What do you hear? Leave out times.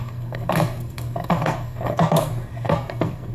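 A dog chewing an empty plastic Coke bottle.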